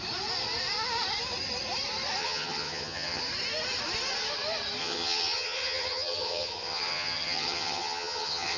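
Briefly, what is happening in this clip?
Ported O.S. Speed Spec 2 nitro engine with a tuned pipe in a Mugen MBX7TR truggy, revving up and down again and again with the throttle as it laps.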